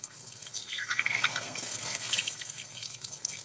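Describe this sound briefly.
Kitchen faucet running onto hands that rub together under the stream, water splashing and spattering into the sink basin as butter-coated hands are rinsed in warm water.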